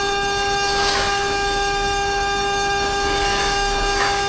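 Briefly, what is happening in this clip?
Steady electrical hum made of several fixed tones, with a few faint, short clicks and rustles of objects being handled on the altar.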